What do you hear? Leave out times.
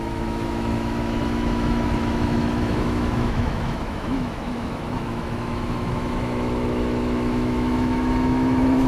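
A road vehicle's engine running at cruising speed under steady low wind and road rumble.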